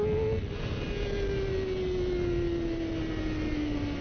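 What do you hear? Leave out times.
Suzuki GSX-R600 inline-four engine under way.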